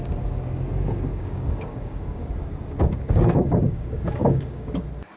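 Car engine running steadily, heard from inside the cabin, with a few louder thumps about three to four seconds in.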